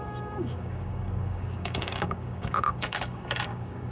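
A quick cluster of sharp clicks and light knocks, like small hard objects tapping together: a plastic glue bottle and thin laser-cut wooden kit pieces handled and set down on a wooden desk.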